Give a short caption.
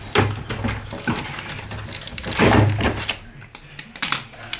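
Irregular clicks, taps and knocks of screwdrivers and plastic parts being handled against a washing machine's metal base frame as its drain pump is worked loose.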